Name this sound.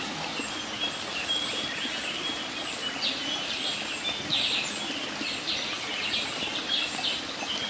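outdoor ambience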